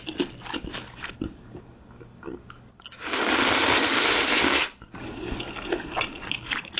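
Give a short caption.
Close-up eating sounds: chewing and crunching on takeout pork belly and spicy stir-fried noodles, with many small wet clicks.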